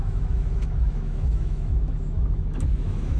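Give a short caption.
Electric sunroof of a Seat Leon Cupra running on its motor.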